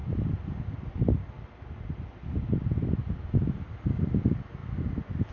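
Irregular low rumbling and bumping from a handheld camera being moved and handled.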